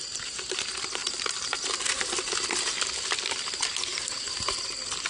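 Irregular sharp crackles and small splashes in shallow muddy water, a few a second, with louder ones about three quarters of a second, two and three quarters, and near four seconds in. Under them runs a steady high insect drone.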